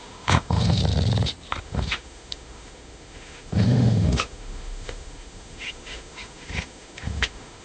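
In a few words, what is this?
dog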